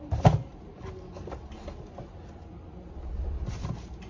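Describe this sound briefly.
Hands handling a pair of canvas sneakers in a cardboard shoebox lined with crinkly wrapping.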